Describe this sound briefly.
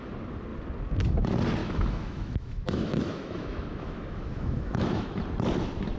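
Wolff 'Cruel Traction' fireworks battery firing shot after shot: a long run of sharp bangs from launches and bursting shells, closely spaced and without a break.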